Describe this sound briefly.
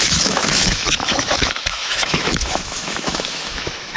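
Footsteps through wet fallen leaves on a forest trail.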